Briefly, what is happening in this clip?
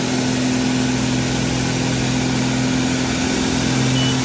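Pitts aerobatic biplane's piston engine and propeller droning steadily as heard inside the canopied cockpit.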